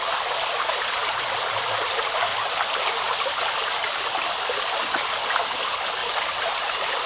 種瓜坑溪, 成功里 - Stream sound
Small streams, In the middle of a small stream
Zoom H2n MS+ XY+Spatial audio